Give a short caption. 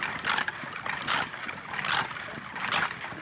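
A large uniformed formation keeping a steady beat in unison.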